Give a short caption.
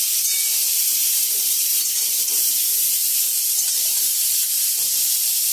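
Broccoli florets frying in mustard oil in a karai, a steady sizzle.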